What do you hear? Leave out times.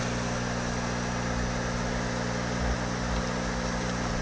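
Steady low mechanical hum of a running machine, unchanging throughout, with no distinct tool or parts noises standing out.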